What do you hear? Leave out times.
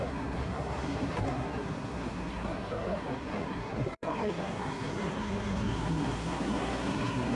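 Street noise: road traffic and a running vehicle engine, with people talking in the background.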